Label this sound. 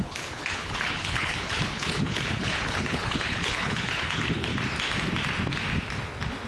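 applause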